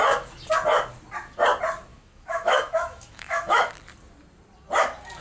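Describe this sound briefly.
Husky puppy barking.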